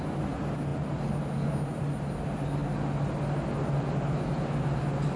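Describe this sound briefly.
Steady low hum and air noise of the equipment hall of an AXE10 telephone exchange.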